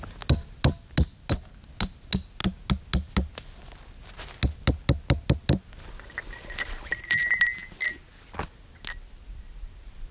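A hooked metal tent stake being driven into the ground through a canvas grommet with the back of a hatchet: a run of sharp knocks, about three a second, then a second, quicker run. About six and a half seconds in come a few metallic clinks with a brief ringing tone, then two light clicks.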